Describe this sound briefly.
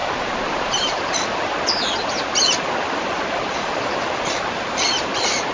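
Steady rush of a waterfall.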